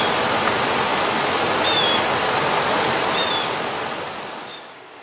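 Steady rushing outdoor noise with a small bird giving short high chirps, four or five of them, spread a second or two apart; the whole sound fades out near the end.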